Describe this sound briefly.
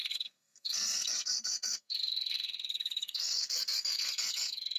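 Female perenjak lure call.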